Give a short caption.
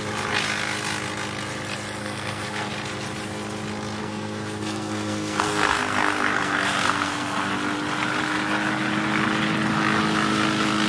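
Bandit Intimidator 12XP branch chipper, fuelled with bioethanol, running steadily while branches are fed in, with repeated bursts of crackling and grinding as it chips them.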